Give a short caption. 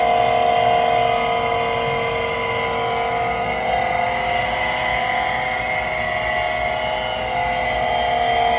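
Harig 618 surface grinder's spindle motor running, a steady whine of several pitches with the grinding wheel spinning free.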